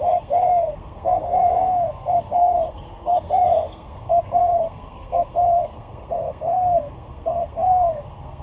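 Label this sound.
dove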